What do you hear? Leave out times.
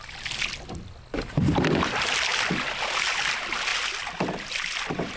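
A released musky thrashing at the surface, its tail splashing water in a series of splashes.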